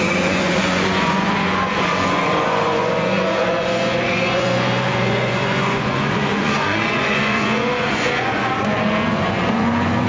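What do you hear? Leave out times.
Several racing cars' engines passing through a corner at full race pace, their notes overlapping and repeatedly rising and falling as they brake, change gear and accelerate away.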